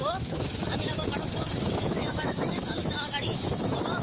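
Wind rushing over the microphone on a moving motorcycle, with engine and road noise underneath and indistinct voices over it.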